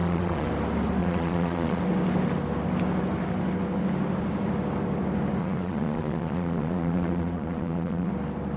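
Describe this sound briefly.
Motorboat engine running steadily under way, with wind and water noise.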